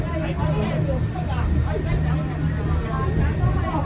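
Voices talking inside a Peak Tram funicular car over the car's steady low running rumble on its track.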